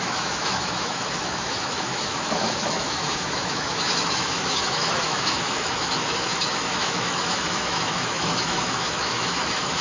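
Rain falling steadily, an even hiss that does not change.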